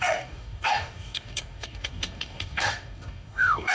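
Dogs barking in a series of short barks, with a pause in the middle filled by a quick run of sharp clicks.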